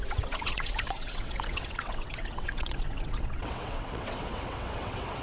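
Wind buffeting the microphone, with handling knocks and clicks. About three and a half seconds in, it cuts to the steady rushing of a shallow river.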